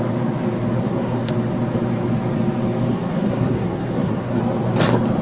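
Geothermal heat pump running steadily, a hum with low steady tones, with its refrigerant charge just completed. A couple of brief handling knocks near the end.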